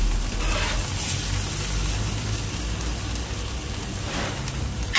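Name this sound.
sizzling burgers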